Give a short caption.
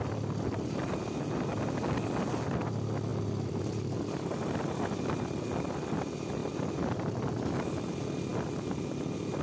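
Underbone motorcycle engine running as the bike rides along, its note shifting up and down a little with the throttle.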